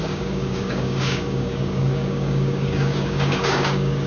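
Soft rustling and handling of packaged groceries being put into an open refrigerator, a couple of brief rustles about a second in and near the end, over a steady low hum.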